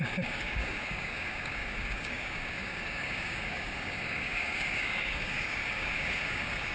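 Rushing river water, a steady hiss of current and whitewater around a raft. Two brief thumps come about a quarter second apart just at the start.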